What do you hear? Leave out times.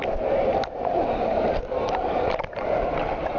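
Churning, splashing pool water heard through a camera held at and partly under the surface, a steady dense rush with many small sharp knocks as water slaps against the camera.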